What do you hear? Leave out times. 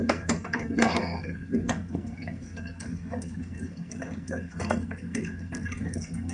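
Small irregular clicks and scrapes of a coaxial cable's screw-on connector being twisted onto a TV's antenna input, over a steady low hum.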